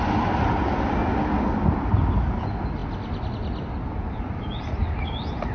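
Small birds chirping, with a fast trill about halfway through and a few short rising chirps near the end, over a steady low rumble.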